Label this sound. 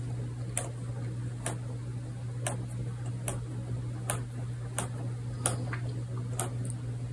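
ticking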